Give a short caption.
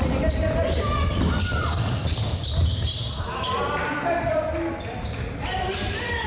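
Basketball being dribbled and bouncing on a gym floor, with a steady babble of players' and spectators' voices, echoing in a large hall.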